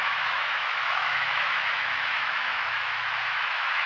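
Steady city street noise: a constant wash of traffic with a faint low engine hum underneath, no single vehicle standing out.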